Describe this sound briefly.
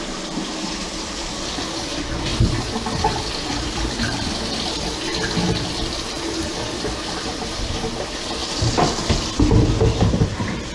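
Kitchen faucet running water steadily into the sink to test the drain after snaking.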